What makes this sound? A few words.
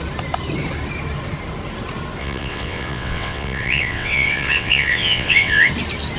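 bird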